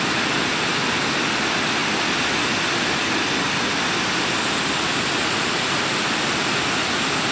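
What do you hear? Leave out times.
Large waterfall on the Genesee River rushing steadily: an even, unbroken wash of falling water.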